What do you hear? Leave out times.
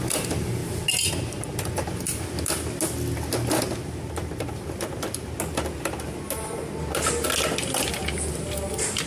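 Irregular sharp plastic clicks and taps from an Epson L360's print head carriage as the white ink damper block with its ink tubes is worked loose and lifted out.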